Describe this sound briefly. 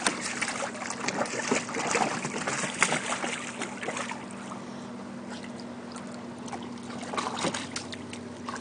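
Water running from a garden hose into a plastic kiddie pool, with small splashes as wet dogs move about in the water.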